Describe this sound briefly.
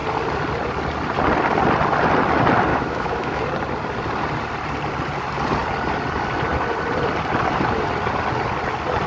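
A vehicle driving along a paved road: steady engine and road noise with wind on the microphone.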